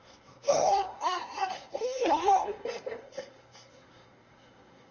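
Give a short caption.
A baby boy laughing.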